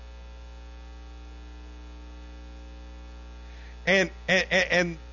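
Steady electrical mains hum, then about four seconds in a man's voice gives four short, loud, wordless vocal bursts in quick succession.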